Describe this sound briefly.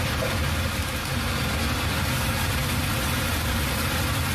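Steady low kitchen hum, with a few light clicks and taps of utensils on cookware.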